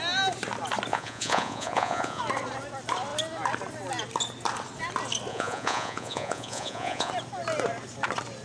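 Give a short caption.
Indistinct chatter of players and onlookers around pickleball courts, with scattered sharp pops of paddles striking plastic balls on nearby courts.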